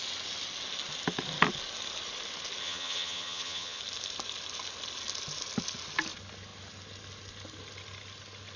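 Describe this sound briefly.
Cooking sounds from a clay pot of boiled chicken: a steady sizzling hiss.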